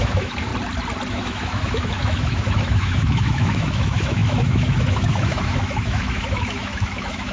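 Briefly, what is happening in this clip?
Water trickling and lapping against the hull of a slowly moving boat.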